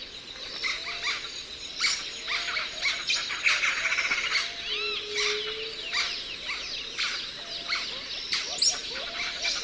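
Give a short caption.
Many small birds chirping and singing at once in a dense, continuous chorus of quick twitters.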